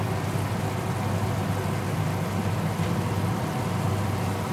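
Ground pork and onions simmering and sizzling in their own liquid in a frying pan while a wooden spatula stirs them, over a steady low hum.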